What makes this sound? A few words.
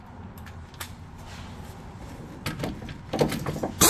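impact wrench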